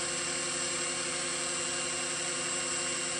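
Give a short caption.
Bladeless SAB Goblin electric RC helicopter spooling up on its Hobbywing ESC.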